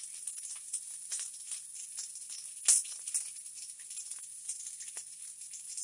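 Thick onion slices sizzling in hot oil in a cast-iron skillet: a steady hiss with scattered crackles and pops, and one sharper click about two and a half seconds in.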